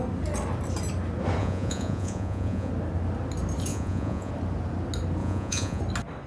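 Scattered light clinks of dishes, cups and cutlery at a meal table, about ten small taps, over a steady low room hum that drops away near the end.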